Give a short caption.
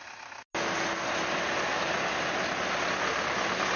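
Self-propelled forage harvester chopping maize and blowing the silage into a trailer, with a tractor's engine running alongside. Steady, loud machine noise with a constant hum, after a short bit of a tractor working a silage pile.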